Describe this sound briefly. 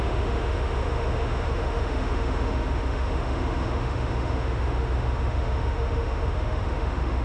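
Diesel railcar running steadily along the line: a constant engine drone with wheel and rail noise.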